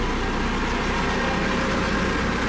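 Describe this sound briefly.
Dynapac CC522 tandem asphalt roller's diesel engine running steadily as the roller drives over fresh asphalt.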